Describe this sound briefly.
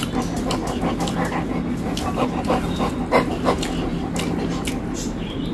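Hand-eating sounds: fingers mixing rice and curry on a steel plate and chewing, with many short clicks and smacks.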